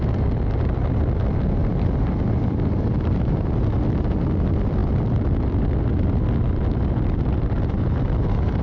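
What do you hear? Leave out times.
Motorcycle engine running at a steady cruise while riding, mixed with heavy wind noise on the microphone; the level stays even throughout.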